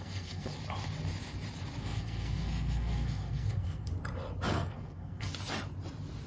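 A tissue rubbing and wiping over a smartwatch's tempered-glass face, soft and irregular, with a brief louder scrape about four and a half seconds in, over a steady low hum.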